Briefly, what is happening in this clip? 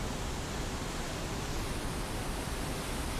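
Water rushing through a dam's spillway, a loud, steady rush with no breaks.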